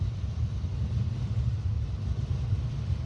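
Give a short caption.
Freight cars rolling past on the rails with a steady low rumble.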